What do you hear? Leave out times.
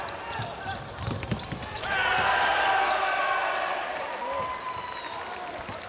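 Basketball game sound in an arena.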